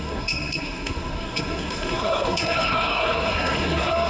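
Two short, sharp squeaks of badminton shoes on the court floor about half a second in, with a few fainter squeaks after. They are followed, from about halfway, by one long drawn-out shout of a voice echoing in the arena.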